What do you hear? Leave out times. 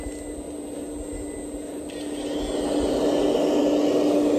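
Electric motors of a radio-controlled Liebherr R 970 excavator model running with a steady whine as it digs and swings.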